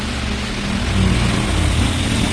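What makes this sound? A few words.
vehicle engine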